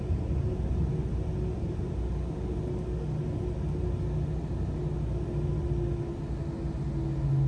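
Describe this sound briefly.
Link light rail car in motion, heard from inside: a steady rumble of wheels on track.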